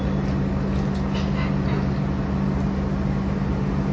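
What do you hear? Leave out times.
Steady electric hum of an induction cooktop running, with soft scrapes and light clicks of a silicone spatula stirring macaroni in milk in a nonstick pan.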